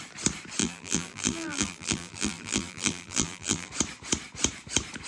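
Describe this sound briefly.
Plastic hand pump on a vacuum storage bag's valve being worked fast, sucking the air out of the bag.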